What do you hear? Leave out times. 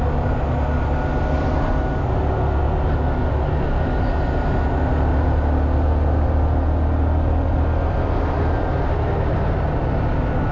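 Honda Monkey 125's single-cylinder four-stroke engine running steadily under way, over a heavy low rumble.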